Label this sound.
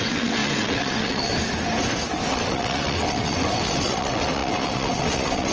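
crossing bell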